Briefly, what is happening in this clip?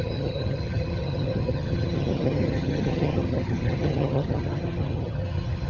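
Grain train's covered hopper cars rolling past close by.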